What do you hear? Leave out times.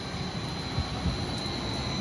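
Red Bombardier Flexity Outlook low-floor tram passing close by on street track: a rumble of wheels on the rails with irregular low knocks, over a steady high whine.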